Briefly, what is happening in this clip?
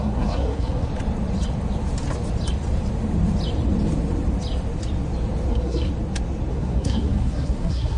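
Irregular sharp clicks and light taps of hand tools and an ignition-coil connector and bolt being handled and fitted in the engine bay, over a steady low background rumble.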